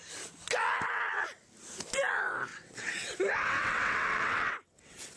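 A boy screaming right into the microphone in several loud, rough bursts. The longest runs about a second and a half, starting about three seconds in.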